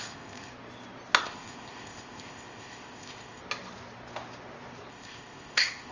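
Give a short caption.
Metal spoon clinking against a ceramic bowl while stirring potato salad, in scattered sharp clinks.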